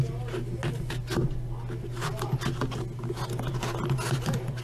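Hands handling a cardboard trading-card box and the cards inside it: light taps, scrapes and rustles, with one sharper knock about one and a half seconds in.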